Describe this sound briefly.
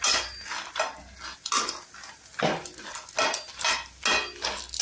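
A utensil clattering and scraping against a small frying pan while stirring dried red chillies frying in oil.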